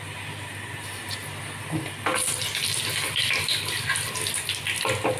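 Fenugreek seeds frying in hot sesame oil in a clay pot, stirred with a wooden spatula; a crackling sizzle starts about two seconds in, the sign that the oil is hot enough for the seeds to splutter.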